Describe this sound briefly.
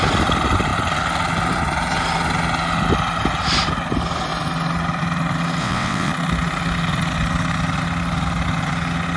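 Ultralight aircraft engine running steadily at low power while the plane taxis, heard from some distance. It runs a little unevenly, which the onlooker puts down to rich carburettors and tuning that is slightly off.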